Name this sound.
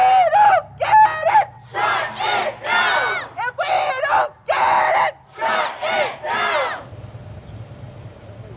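whooping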